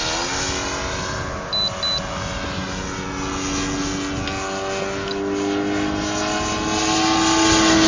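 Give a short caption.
Radio-controlled Pitts Special biplane flying overhead on a Turnigy Rotomax 50cc electric brushless motor: a pitched propeller-and-motor whine that rises and falls several times with throttle.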